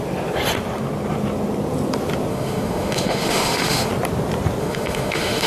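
Camera handling and clothing rustle while the camera is held up: a sharp click at the start and another about half a second in, then two short bursts of hissing rustle, one about three seconds in and one near the end.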